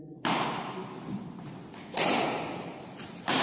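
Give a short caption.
Badminton racquet hitting a shuttlecock in a rally.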